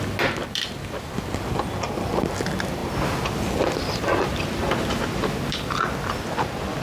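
Close-up crunching and chewing of raw round Thai eggplant, with irregular crisp crunches scattered throughout.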